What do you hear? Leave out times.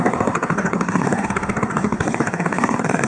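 Classic trials motorcycle engines revving up and down as the bikes are ridden slowly over rocks, with short bursts of throttle.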